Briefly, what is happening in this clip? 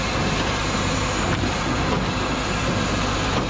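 Hakkipilke 1x37 firewood processor running steadily while a log is sawn and split into firewood.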